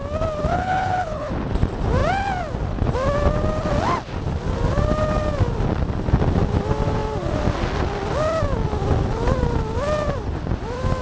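FPV freestyle quadcopter on a TBS Source One V5 frame: its brushless motors and propellers whine, the pitch rising and falling again and again as the throttle is punched and eased. Wind rumbles on the onboard microphone underneath.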